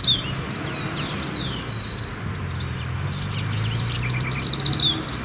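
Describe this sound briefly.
Wild birds singing and chirping, a continual run of short, high trills and falling twitters from several birds, over a low, steady background rumble.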